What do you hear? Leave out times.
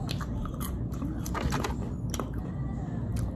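A person biting and chewing a crunchy salad topped with fried chicken pieces, in irregular crunches.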